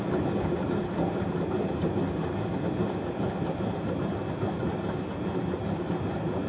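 Samsung WF0800NCE front-loading washing machine running steadily during its drum cleaning cycle.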